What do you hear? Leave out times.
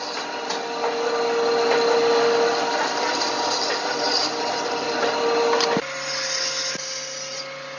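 A bandsaw running and cutting through a pine board, its tone wavering as the blade works.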